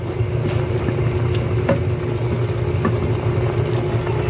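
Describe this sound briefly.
Chicken and squash pieces simmering and sizzling in a pot as they are stirred, with occasional sharp clinks of the utensil against the pot, over a steady low hum.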